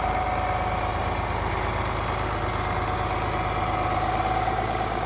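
John Deere 4010's six-cylinder diesel engine running steadily at low revs, near idle.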